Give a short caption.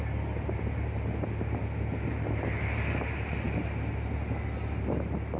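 Steady low rumble of a large container ship's engines as it passes close by, with wind buffeting the microphone.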